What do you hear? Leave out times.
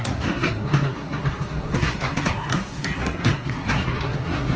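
Dark-ride car clattering and clacking along its track through the dark, over a steady low hum.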